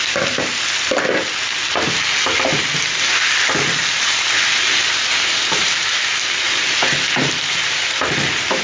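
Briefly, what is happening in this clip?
Diced chicken breast and chopped onions sizzling in a hot frying pan, with a wooden spatula stirring and knocking against the pan in many short strokes.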